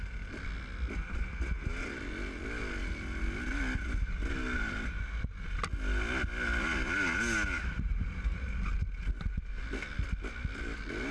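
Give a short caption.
On-board sound of a dirt bike engine revving up and down as the rider works the throttle along a rough trail, with frequent knocks from the bumpy ground.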